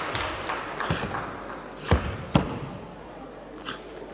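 A karateka's gi snapping and feet stamping on the tatami mat as he strikes through a kata, about six sharp cracks and thuds, the loudest two near the middle, echoing in a large hall.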